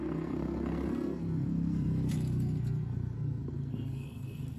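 A motor vehicle's engine running close by, its pitch sliding down and then holding low, loudest about halfway through as it passes. A brief sharp clink comes about two seconds in.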